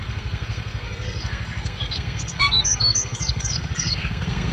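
A young pleci (white-eye) chirping a short run of high, quick, down-slurred notes about one and a half seconds in: a three-month-old bird starting to sing. A steady low traffic rumble runs underneath and grows louder near the end.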